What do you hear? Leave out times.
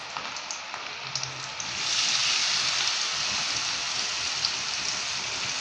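Batter-coated cauliflower pieces deep-frying in hot oil in a steel kadai, a steady bubbling sizzle.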